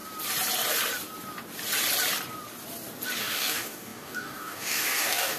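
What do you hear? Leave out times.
Hand milking of a water buffalo.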